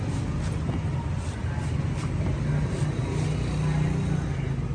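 Cleaver strokes shaving the green husk off a young coconut on a wooden board: a series of short, irregular chops. They sit over a steady low rumble of motor traffic.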